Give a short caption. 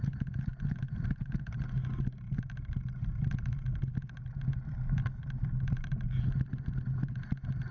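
Mountain bike riding over a rocky, leaf-covered forest singletrack, heard through a GoPro: a steady loud rumble with a constant stream of small knocks and rattles from the bike and tyres.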